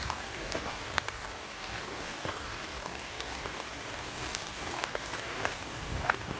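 Rain falling on leafy trees and the forest floor: a steady hiss with many scattered, sharp drop ticks.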